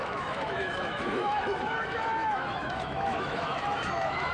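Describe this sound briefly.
Track-meet spectators yelling and cheering runners on during a race, many voices overlapping into a steady crowd din with shouts rising and falling throughout.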